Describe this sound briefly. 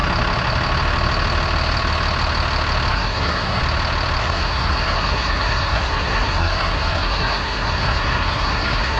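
Engine of a 2005 Sterling Acterra dump truck starting.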